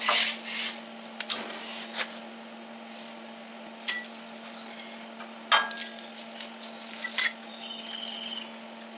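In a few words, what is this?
welder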